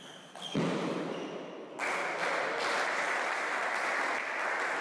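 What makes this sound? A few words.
applause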